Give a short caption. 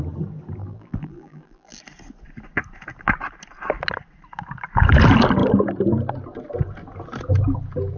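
Scuba diver breathing underwater through a regulator.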